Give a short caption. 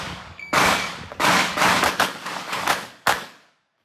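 Pistol fired in quick strings of shots, several sharp reports at a time.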